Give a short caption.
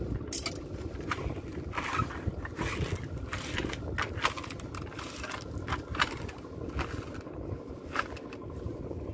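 A small boat's engine running steadily, with irregular sharp clicks and knocks over it.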